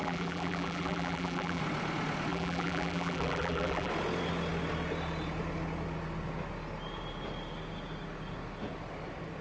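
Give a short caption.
Diesel engine of an Escorts Digmax backhoe loader running steadily while it works its arm against a house's concrete balcony and wall.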